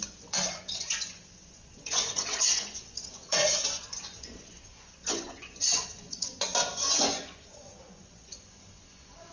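Water poured from a steel measuring cup into a steel pot, cup after cup: about six short splashing pours, with metal clinks of cup against pot, one sharp clink about three and a half seconds in. The pouring stops about seven and a half seconds in.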